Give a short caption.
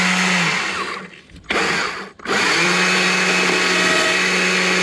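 Stihl electric chainsaw running at a steady, even pitch as it cuts material away from the side of a small log being carved into an owl.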